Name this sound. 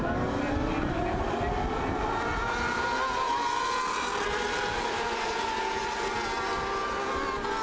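motorcycle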